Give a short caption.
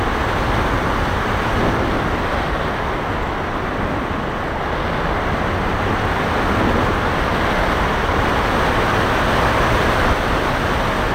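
Steady rushing of air buffeting the microphone of a small camera carried aloft on a Max 1500 motor glider in flight, heavy and low, with faint shifts in pitch as the plane turns.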